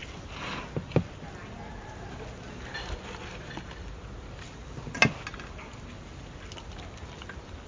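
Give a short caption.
Hands squeezing and kneading wet grated coconut in a stainless steel bowl to press out coconut cream.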